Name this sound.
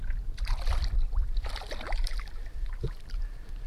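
fish splashing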